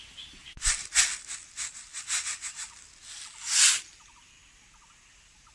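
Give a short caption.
Small birds chirping now and then over a quiet rural background.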